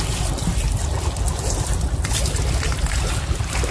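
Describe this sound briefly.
Hands squelching and patting wet mud, packing it around the mouth of a buried clay pot.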